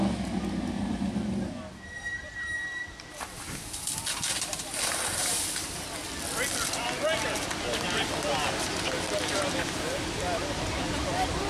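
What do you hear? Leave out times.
Engine of a motorized firemen's drill rig running hard.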